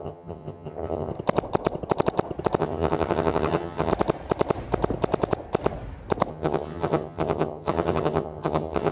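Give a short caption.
Paintball markers firing, a Tippmann 98 Custom Pro among them.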